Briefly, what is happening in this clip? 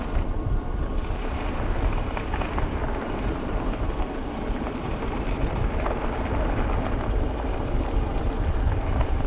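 Wind rumbling on the microphone over the rolling noise of an e-bike riding along a trail: a steady, fluttering low rush with a few faint ticks.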